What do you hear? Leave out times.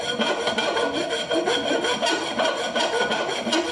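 Flat hand file rasping back and forth across a copper bus bar clamped in a vise, flattening its contact face. The stroking is continuous.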